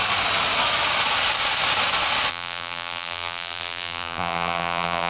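Ground fountain firework spraying sparks with a steady hiss. About four seconds in, the hiss briefly drops away as one stage burns down, then picks up again with a duller sound as the next spray starts.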